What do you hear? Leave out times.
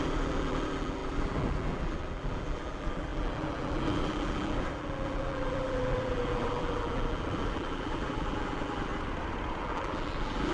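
Aprilia RS 125's single-cylinder four-stroke engine running under way at city speed, its note shifting up and down with the throttle, over a steady rush of wind.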